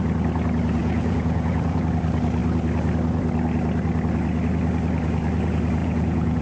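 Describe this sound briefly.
Motorboat engine running steadily, a low drone heard from on board.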